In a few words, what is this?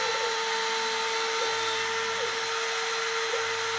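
milling machine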